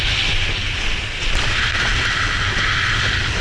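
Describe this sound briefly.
Wind buffeting the microphone and water rushing past a windsurf board under sail.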